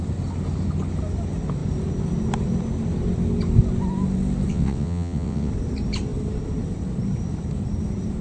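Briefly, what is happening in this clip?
Outdoor ambience.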